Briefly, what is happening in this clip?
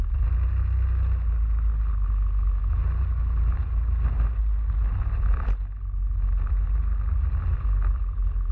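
Race kart engine running continuously at racing speed, heard through a camera mounted on the kart, with a heavy low rumble throughout.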